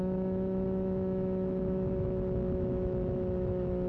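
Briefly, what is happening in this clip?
Sport motorcycle engine running at high revs under way, holding a fairly steady pitch.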